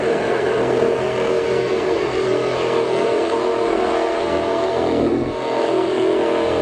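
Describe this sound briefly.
Electric jigsaw running steadily as it cuts away excess wood.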